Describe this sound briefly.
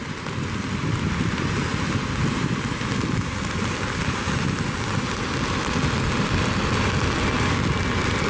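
Steady rain-and-wind noise over the low rumble of a Boeing 767-300ER's jet engines as it lands.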